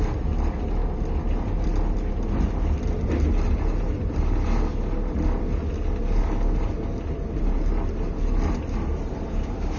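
Passenger train carriage rolling along the rails at speed: a steady rumble of wheels and running gear, with a faint steady whine throughout.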